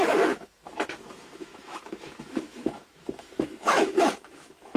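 Zipper on a hard EVA keyboard carrying case being drawn closed in short zipping pulls, two of them louder about four seconds in. Light handling scrapes and a click come between the pulls.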